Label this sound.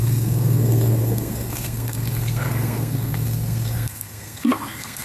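frying bacon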